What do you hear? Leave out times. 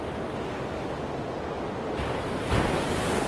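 Ocean surf.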